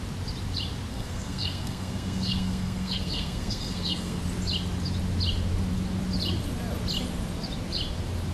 Casterton Ave. Highland Square, Akron, OH, USA - Casterton Ave
Recording on Casterton Ave in Highland Square, Akron OH using Zoom Q3HD Handy Video recorder on a Flip mini tripod set on the ground in front of a residential home.